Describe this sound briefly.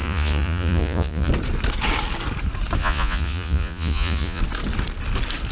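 Mountain bike riding fast down a dirt forest singletrack: steady low rumble of wind on the microphone and tyres on the trail, with frequent sharp clicks and rattles from the bike over bumps and roots.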